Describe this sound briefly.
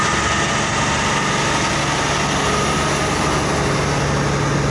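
Convoy of heavy diesel trucks driving past one after another, their engines running steadily at low road speed, one engine note giving way to the next as each truck passes.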